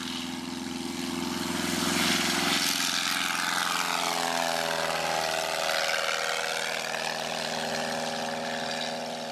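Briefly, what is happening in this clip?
Savage Outback light-sport aircraft's 180 hp Titan four-cylinder, fuel-injected engine and propeller at takeoff power, growing louder as the plane climbs past overhead.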